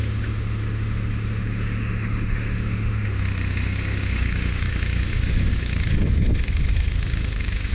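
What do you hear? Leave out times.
Sonalika mini tractor's diesel engine running steadily while pulling a nine-tine cultivator through the field.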